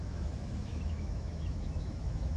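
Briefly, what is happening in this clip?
Outdoor park ambience: a steady low rumble with a few faint bird chirps.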